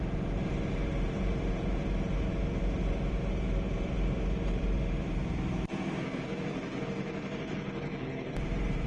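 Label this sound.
tractor engine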